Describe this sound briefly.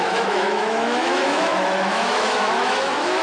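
Two drift cars sliding side by side, engines revving up and down with the throttle over a steady hiss and squeal of spinning, smoking rear tyres. One is a BMW E92 drift car with a V10 engine.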